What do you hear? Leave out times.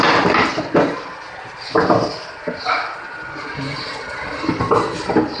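Knocks and clatters of carved wooden mandir panels being handled and fitted together during assembly.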